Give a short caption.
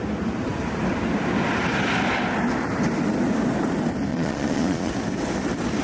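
City street traffic: a Tatra T3 tram runs past close by.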